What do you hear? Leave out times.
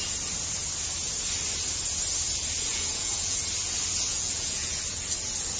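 Buffalo milk squirting by hand into a frothy steel pail, a steady spraying hiss.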